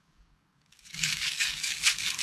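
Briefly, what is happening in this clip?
Dry soap shavings crunching and crackling in repeated squeezes as hands crush them.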